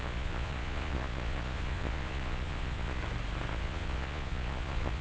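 Steady hiss of an old cine film soundtrack, with a low hum underneath and a few faint crackles.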